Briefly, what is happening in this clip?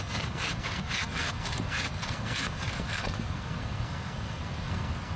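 About ten sharp, irregularly spaced knocks of wood being struck.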